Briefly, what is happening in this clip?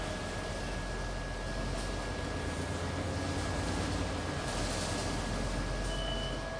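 Cabin noise inside a city bus: the engine runs under a constant thin high whine.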